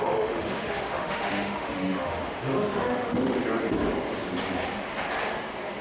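Slide projector advancing to the next slide: two mechanical clacks a little over half a second apart, over low murmuring voices.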